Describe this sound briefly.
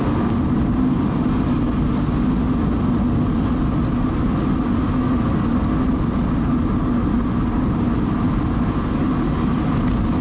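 Steady road noise from a car being driven: tyre rumble and engine hum at an even, unchanging level.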